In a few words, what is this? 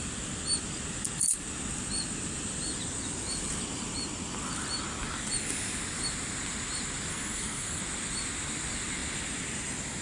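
animal chirp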